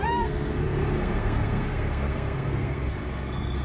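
A domestic cat gives one short, high-pitched meow that rises and falls in pitch, just after the start. A steady low hum runs underneath.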